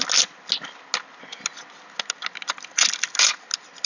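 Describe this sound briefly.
Small hard-plastic toy blind basket being handled and prised open by hand: irregular plastic clicks and crinkles.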